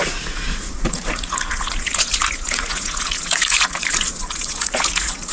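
Liquid trickling and dripping, with many small irregular clicks and splashes.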